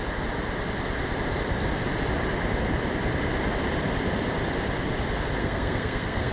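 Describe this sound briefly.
Ocean surf breaking and washing up a sandy beach: a steady roar of waves that swells a little now and then.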